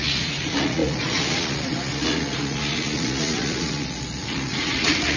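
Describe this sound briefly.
Steady factory-floor machinery noise: a constant low hum with a hiss over it.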